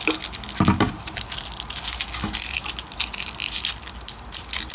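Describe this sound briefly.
Close handling noise: crinkling and tearing, as of packaging.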